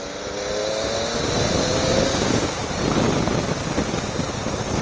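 Triumph Tiger 800 XCx's three-cylinder engine rising in pitch as the motorcycle accelerates for about two seconds. Then wind and road rumble build and grow louder.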